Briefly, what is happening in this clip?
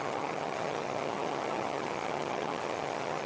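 River water rushing steadily over stones in a fast, shallow current.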